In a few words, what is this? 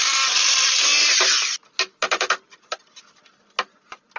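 power drill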